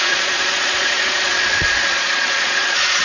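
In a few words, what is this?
angle grinder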